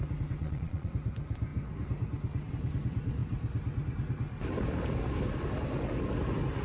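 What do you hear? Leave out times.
Motorcycle engine running steadily while riding, a fast even pulse.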